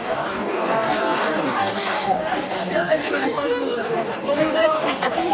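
A crowd of students chattering, many voices talking over one another at once with no single voice standing out.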